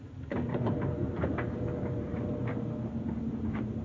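Electric clothes dryer starting about half a second in, its motor and drum then running with a steady hum, with scattered clicks over it.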